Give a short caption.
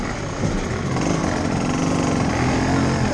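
GasGas enduro motorcycle's single-cylinder engine heard from on the bike, revving up and down at low speed as it climbs over a log obstacle.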